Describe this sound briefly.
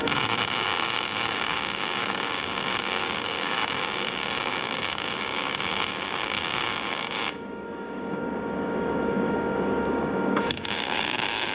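Arc welding on a steel snowblower frame.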